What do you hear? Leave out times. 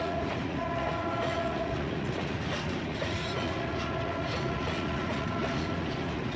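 Freight train of oil tank cars rolling past, wheels clicking steadily over the rail joints under a continuous rumble. The ALCO RSD-16 diesel locomotive's horn sounds from the head of the train.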